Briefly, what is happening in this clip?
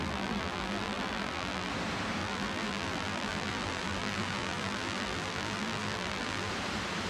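Steady rush of water from a woodland burn cascading over rocks and small waterfalls.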